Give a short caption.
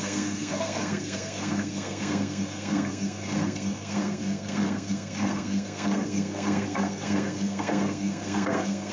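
Zanussi ZWC1300 compact washing machine spinning.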